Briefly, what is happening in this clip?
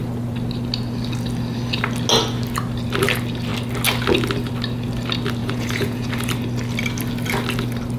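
Close-miked eating: soft, wet chewing and mouth sounds from people eating chicken in cream sauce over rice, with scattered sharp clicks of forks and lips.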